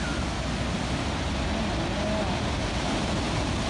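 Ocean surf breaking and washing up a beach, a steady rushing noise that cuts off abruptly near the end.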